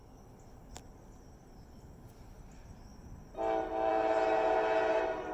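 Diesel locomotive's air horn sounding one long blast of several notes at once, starting a little past halfway and fading near the end. Crickets chirp steadily underneath.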